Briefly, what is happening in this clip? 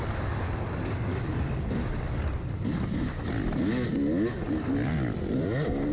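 Yamaha YZ250X two-stroke dirt bike engine revving hard, its pitch climbing again and again as the throttle is opened and the gears are run up, with wind on the microphone.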